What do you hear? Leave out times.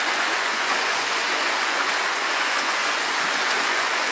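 Steady rushing of a small river's current flowing over stones.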